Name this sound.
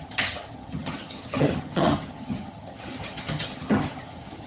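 spray bottle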